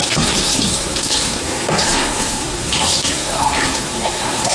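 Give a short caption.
Wooden spatula stirring thick, creamy shell-pasta mac and cheese in a ceramic baking dish: soft wet squelching and sticky smacking, with a handful of sharp clicks where the spatula knocks the dish.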